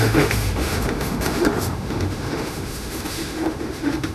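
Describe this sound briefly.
Plastic wrapping crinkling and rustling as a Philips Norelco Auto Mignon car record player is handled and turned over.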